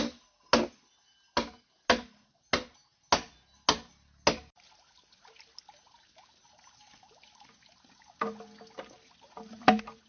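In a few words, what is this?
chopping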